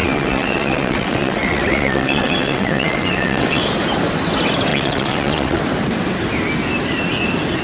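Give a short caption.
Water rushing steadily over rocks in a river.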